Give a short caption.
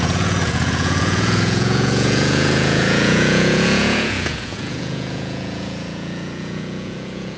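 Ducati S2R 1000's air-cooled L-twin through Termignoni carbon-fibre slip-on exhausts, accelerating past and away.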